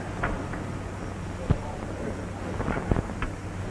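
Low background hiss and hum of an old optical film soundtrack, with a few faint scattered clicks.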